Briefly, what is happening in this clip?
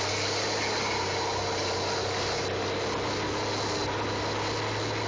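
John Deere 540E cable skidder's diesel engine running steadily under load while skidding a log, heard from the operator's seat.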